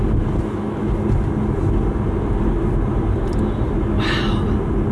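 Steady low rumble inside a car, with a faint steady hum under it. A short breathy hiss comes about four seconds in.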